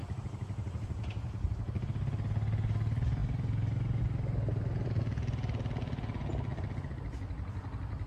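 Honda Rancher 420 ATV's single-cylinder engine idling, a steady low hum that swells a little in the middle.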